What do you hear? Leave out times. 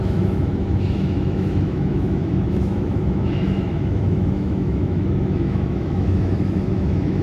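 Steady low rumble of a vehicle in motion, with a few faint soft ticks over it.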